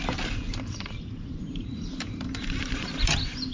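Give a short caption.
Birds chirping and singing, with a steady low hum underneath and a few sharp clicks and low taps from fishing tackle being handled on a boat deck.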